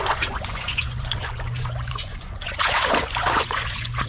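Shallow muddy pond water splashing and trickling as hands and legs move through it, with water dripping, and a louder splash about three seconds in.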